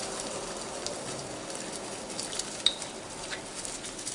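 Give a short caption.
Crackling, pattering rustle of dry leaves, twigs and undergrowth as wild boar forage, with many small scattered clicks.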